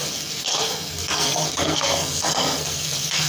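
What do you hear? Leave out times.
Chopped okra sizzling in hot oil in a pan while a spatula stirs and scrapes it in quick, repeated strokes.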